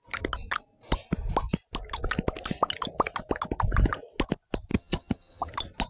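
Rapid mouth clicks and tongue pops, several a second, some with a short pitched plop.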